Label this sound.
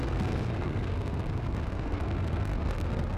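rocket engine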